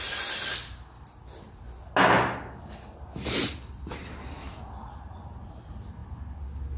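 Aerosol can spraying into a brake wheel cylinder, a steady hiss that cuts off about half a second in. A sharp knock follows near two and a half seconds in and a softer clunk about a second after it.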